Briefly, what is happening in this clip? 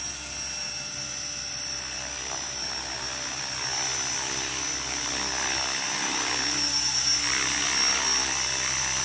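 Electric RC helicopter, a Hobby King 550 converted to 600-size main blades and flybar paddles, spooling up.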